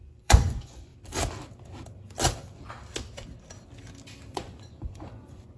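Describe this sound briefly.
A cleaver chopping into a durian's spiky husk on a wooden cutting board.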